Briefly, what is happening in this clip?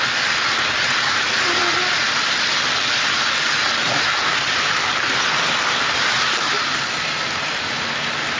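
HO-scale model trains rolling on sectional track.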